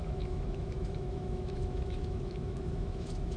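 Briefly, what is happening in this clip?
Steady low rumble of an Airbus A330-200 taxiing, heard from inside the cabin by the wing, with a constant hum from its Rolls-Royce Trent 700 engines at two steady pitches.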